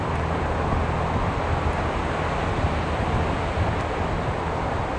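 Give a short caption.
Steady wind rush and rolling noise from riding a bicycle, with a faint low steady hum underneath.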